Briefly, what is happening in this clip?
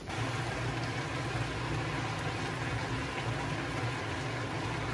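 Food cooking on a stovetop: a dense, steady bubbling crackle.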